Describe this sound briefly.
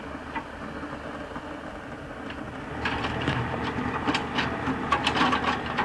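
Mini excavator at work, its diesel engine running steadily.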